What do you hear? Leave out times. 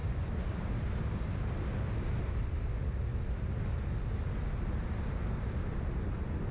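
Loud wind rushing over the microphone of a bike-mounted action camera on a road bike descending at 60 to 70 km/h, a steady noise with no engine tone.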